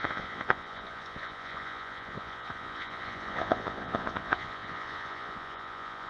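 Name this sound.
camera handling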